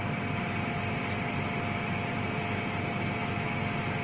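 Steady background hum and hiss of running machinery, with a faint steady tone running through it and no changes.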